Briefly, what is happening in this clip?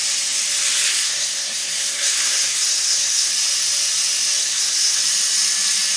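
K'nex roller coaster's small electric motors whining steadily as they drive the chain lift.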